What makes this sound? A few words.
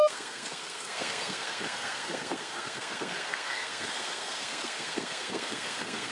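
horn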